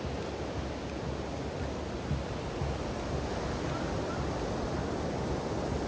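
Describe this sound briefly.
Surf from small waves breaking and washing up a sandy beach.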